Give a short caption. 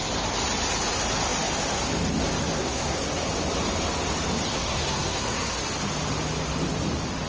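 Steady rushing noise with no distinct events, spread evenly from low to high, with a faint low hum beneath.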